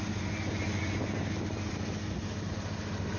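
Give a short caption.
Motorboat outboard engine running steadily at planing speed, its drone holding an even pitch, with wind noise on the microphone.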